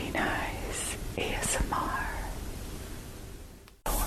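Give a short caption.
A woman whispering softly.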